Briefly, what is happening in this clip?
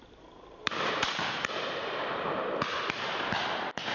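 Shotguns firing in quick succession along a line of guns at a driven game shoot, about a dozen shots, with echoes rolling through the woods between them.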